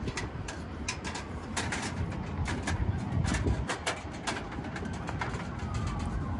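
Scattered clicks and light knocks of camp cookware and a camp stove being handled, over a steady low rumble. A siren's falling tone comes in about five and a half seconds in.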